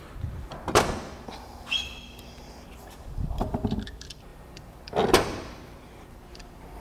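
Rear wheel being taken off a Can-Am Maverick X3 side-by-side: about four separate knocks and clunks of metal and tyre, with a brief high metallic ring in the middle.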